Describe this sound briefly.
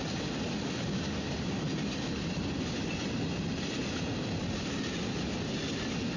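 Freight train of tank cars, gondolas and coil cars rolling past: a steady rumble and clatter of steel wheels on the rails.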